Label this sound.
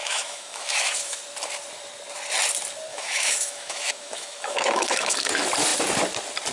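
footsteps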